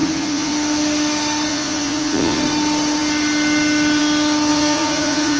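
Wood-panel CNC router with an automatic tool changer running: a steady hum from its spindle over an even rushing noise, without a break.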